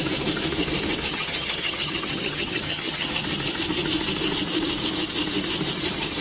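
Wobbler (oscillating-cylinder) model steam engine running at a steady speed on compressed air, its exhaust giving a rapid, even chuffing.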